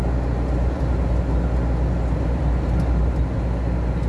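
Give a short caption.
Steady low rumble of a car driving along a road, heard from the moving vehicle: engine and tyre noise, with no pauses or sudden sounds.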